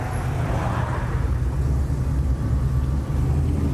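A low, steady V8 exhaust drone heard from inside the cabin of a 2014 Shelby GT500 on the move, its engine a supercharged 5.8-litre V8. About a second in there is a brief rush of noise as another car passes close alongside.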